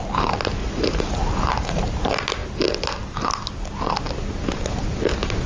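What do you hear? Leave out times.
Hard white chalk-like sticks being bitten and chewed close to a microphone: repeated sharp, crisp cracks as pieces snap off, with grinding crunches between bites.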